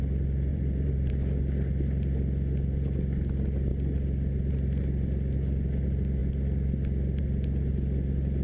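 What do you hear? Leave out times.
John Deere Gator 855D's three-cylinder diesel engine running under load at a steady speed.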